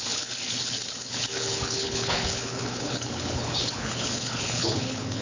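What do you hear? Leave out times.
Coconut milk poured from a plastic bag into hot oil in an aluminium wok, sizzling steadily.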